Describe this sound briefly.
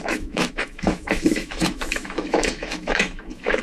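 Close-miked crunching and chewing of crisp-battered Korean fried chicken.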